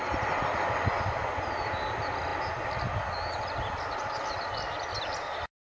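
Cement freight train running on the line, a steady rumble and rail noise, with birds chirping over it; the sound cuts off abruptly near the end.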